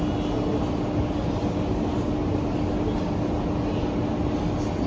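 Steady running noise inside a CRRC Changchun Type A metro car, heard from the passenger saloon: a low rumble with a steady hum held at one pitch.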